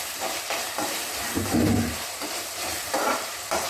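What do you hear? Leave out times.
Chopped onions with ginger-garlic paste sizzling in oil in an aluminium kadai. They are stirred with a perforated steel ladle that scrapes and knocks against the pan several times.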